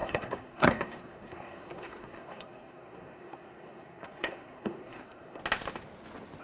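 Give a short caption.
Plastic push-pin trim retainers being pressed into a car's plastic lower splash shield: irregular sharp clicks and snaps, about a dozen, some in quick pairs, with light knocking of the plastic panel.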